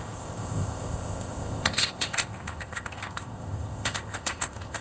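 Ratchet wrench on a spark plug socket clicking in quick runs, starting about two seconds in, as a snowblower engine's spark plug is worked loose; a steady low background hum sits under it.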